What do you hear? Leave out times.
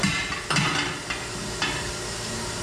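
John Bean tyre changer working a tyre off an aluminium alloy rim: the machine hums steadily as the turntable turns, with irregular knocks and clanks as the mounting head and tyre lever strike the rim and bead.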